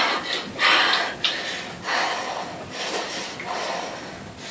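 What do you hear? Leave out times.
Ice-cold bath water sloshing as a person sits down in the tub.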